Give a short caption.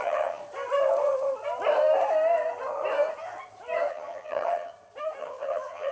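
A pack of rabbit-hunting hounds baying and howling, many voices overlapping, as they run a rabbit's scent trail.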